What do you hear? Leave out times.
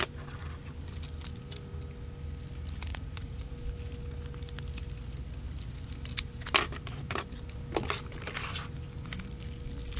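Unboxing and handling noises: cardboard and plastic packaging rustling, with scattered clicks and knocks as plastic parts and antennas are taken out and set down on a table.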